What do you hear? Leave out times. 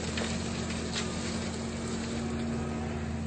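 Tracked skid steer with a forestry mulcher head running: a steady engine and hydraulic drone with a held hum.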